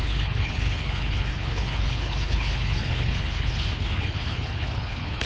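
Outdoor ambience: a steady low rumble with a few faint, short bird chirps and a soft click near the end.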